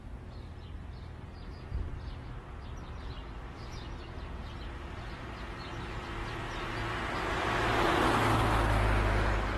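Street ambience: small birds chirping again and again, and a car passing that swells to its loudest about eight and a half seconds in, then fades.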